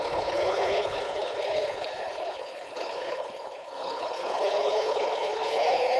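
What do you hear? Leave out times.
Radio-controlled scale model of a Volvo L250G wheel loader working in muddy water: a steady mechanical drone that climbs slowly in pitch.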